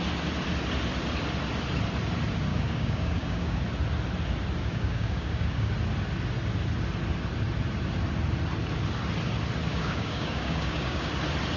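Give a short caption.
Steady rushing noise with a low rumble underneath, without any clear pitch, rhythm or sudden knocks.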